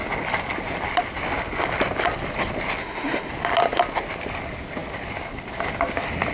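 Dry fallen leaves rustling steadily underfoot or under wheels on a forest path, with scattered sharp cracks of twigs snapping; the loudest is a quick run of three cracks about halfway through.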